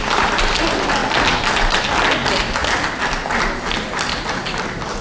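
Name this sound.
applause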